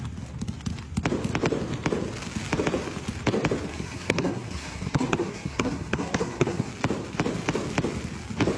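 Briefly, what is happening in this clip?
Fireworks display going off.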